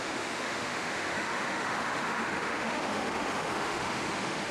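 Steady rushing noise of traffic on a busy road bridge mixed with the river weir's falling water, swelling about two seconds in.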